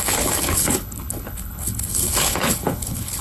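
A few faint clicks and rustles of costume jewelry being handled, with the loudest clicks about half a second in and near two and a half seconds in.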